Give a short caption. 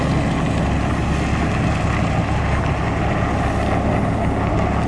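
GMC Sierra pickup running as it is driven slowly around a dirt lot, with a steady engine note and tyre noise.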